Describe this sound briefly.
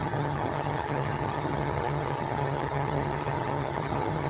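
MultiPro MMAG 600 G-TY inverter welding machine switched on but idle, with no arc struck: its cooling fan runs with a steady whir and a faint steady hum.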